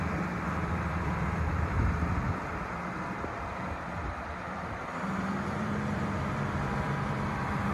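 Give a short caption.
John Deere 8640 four-wheel-drive tractor's six-cylinder diesel engine running as the tractor drives. The engine note holds steady and shifts to a new pitch a few times.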